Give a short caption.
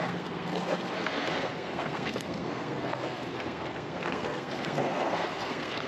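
Kayak paddle strokes splashing and dripping, with water moving along the hull.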